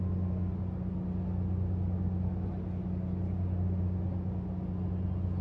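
Steady low hum of a large moored fishing ship's engines running, an even drone that does not change.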